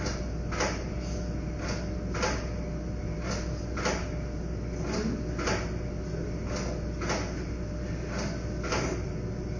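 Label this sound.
clicks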